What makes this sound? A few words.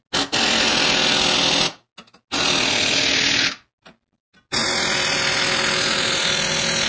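impact wrench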